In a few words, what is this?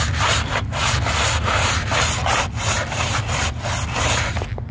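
scrub brush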